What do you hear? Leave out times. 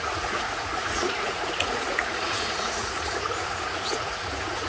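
A small forest stream running steadily, a continuous trickling rush of water, with a few brief sharp sounds now and then.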